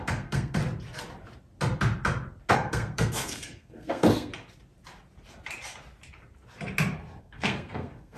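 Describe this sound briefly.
Irregular knocks, clunks and clatter of timbers, bar clamps and hand tools being handled while a wooden sawbuck frame is assembled, with a few louder thumps.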